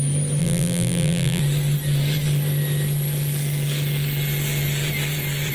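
Turbocharged diesel of a Pro Farm class pulling tractor running hard under load, a steady heavy drone with a high turbo whistle that climbs slowly in pitch.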